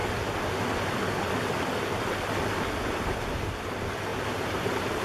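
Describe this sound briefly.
Rainwater runoff after a rainstorm trickling down a mossy rock face: a steady sound of running water.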